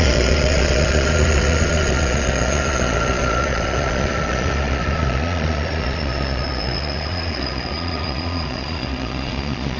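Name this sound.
train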